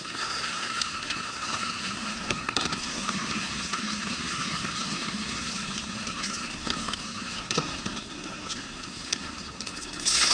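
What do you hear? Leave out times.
River water trickling and lapping against the side of a small boat in the rain, with many small ticks.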